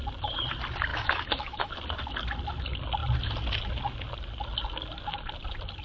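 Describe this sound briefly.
Water trickling continuously, with short splashes now and then.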